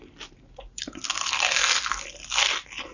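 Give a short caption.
Crisp lettuce leaves being bitten and chewed.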